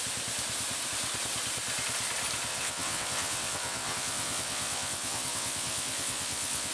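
Motorcycle engines chugging at low revs, a fast even low pulsing, under a constant rushing hiss of water running over the rocky trail.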